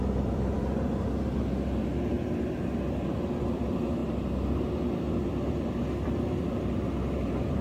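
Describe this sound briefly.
Diesel engine of a JCB backhoe loader running steadily.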